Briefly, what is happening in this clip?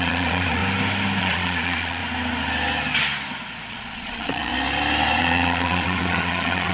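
Caterpillar D6R XL bulldozer's diesel engine running as the machine works, its engine speed repeatedly rising and falling.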